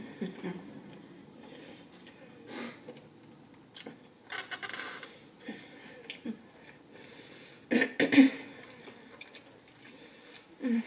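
Close-miked eating sounds: chewing and mouth noises, with a plastic fork now and then clicking and scraping in foam takeout containers. The sounds come in short, separate bursts, loudest about eight seconds in.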